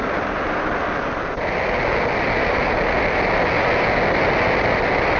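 Steady noise of factory machinery running, an even mechanical din that gets a little louder about one and a half seconds in.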